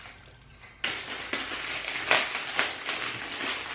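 Plastic mailer bag crinkling and crackling as it is cut open with scissors and handled, starting about a second in, with a few sharper crackles along the way.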